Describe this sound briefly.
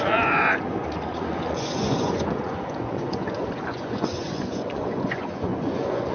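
Wind buffeting the microphone over lapping water on an open lake, a steady rush with several short gusts of high hiss.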